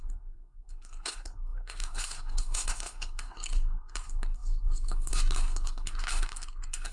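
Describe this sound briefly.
Crinkling and rustling as cellophane-wrapped trading card packs are torn open and the cards handled.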